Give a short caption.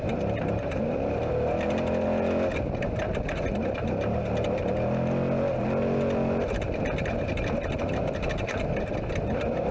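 Engine of an off-road race vehicle heard from inside the cockpit at speed, its pitch rising and falling again and again as the driver accelerates and lifts, over a constant loud din of wind, tyre and chassis noise.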